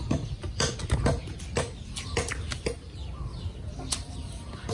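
Irregular light clicks and ticks, about eight spread over a few seconds, over a low rumble.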